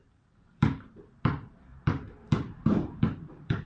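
A basketball being bounced repeatedly, about eight sharp bounces that come faster in the second half.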